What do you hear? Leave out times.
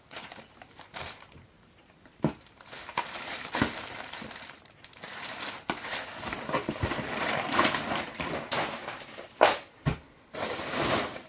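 Hands unpacking a cardboard parcel.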